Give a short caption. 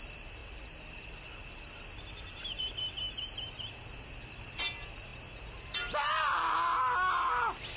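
Night-time countryside ambience.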